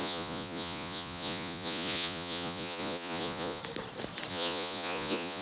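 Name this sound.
bird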